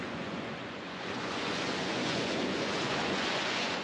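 Ocean surf washing in over shallow reef, one wave swelling up about halfway through and falling away near the end.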